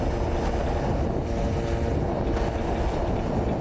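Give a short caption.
Simson mopeds' 50 cc two-stroke engines running steadily at cruising speed, with wind rushing over the microphone.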